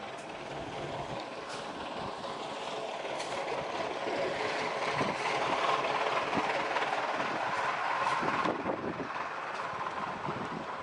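Bicycle rolling over a rough dirt street, with tyre noise and clicking, rattling jolts. It grows louder through the middle and drops off sharply near the end.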